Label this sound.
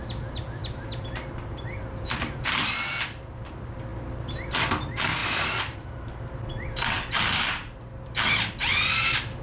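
power tool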